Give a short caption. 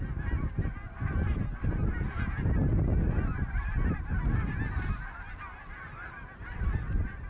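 A large flock of geese honking and calling continuously overhead, over a low rumble.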